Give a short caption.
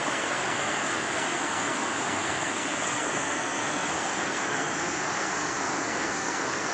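Fast, muddy water rushing over a concrete weir and down a walled channel: a loud, steady rush of churning water.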